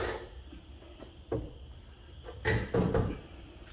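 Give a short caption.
A few separate clunks and knocks from hands working in an RV's battery compartment, loosening and shifting parts to free the disconnected chassis batteries.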